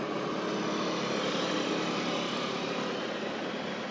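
A steady, engine-like rushing drone that swells a little about two seconds in and then eases off.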